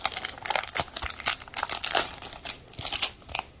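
Foil booster-pack wrapper crinkling and rustling as it is opened and handled, a run of irregular small crackles.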